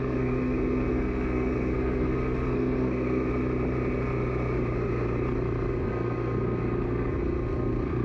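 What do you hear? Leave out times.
Honda CB300F single-cylinder engine running under way, heard from the bike itself. Its pitch holds steady.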